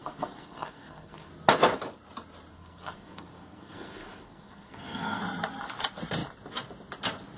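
Scattered knocks, clicks and scrapes of a freshly cut log and wood pieces being handled and moved on a sawdust-covered floor. There is one sharp knock about one and a half seconds in, a short scrape around four and a half seconds in, and several more knocks after it.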